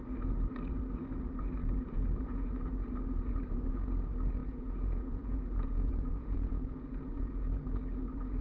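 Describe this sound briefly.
Wind rushing over the microphone of a camera on a bicycle going downhill: a steady low rumble that swells and dips in gusts.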